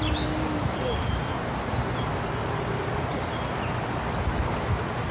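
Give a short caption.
Outdoor background.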